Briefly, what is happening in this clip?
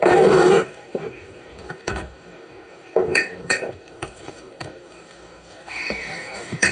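Glass and plastic condiment bottles and jars knocking and clinking as they are picked up and set down on a kitchen counter, in scattered, irregular knocks over a faint steady hum.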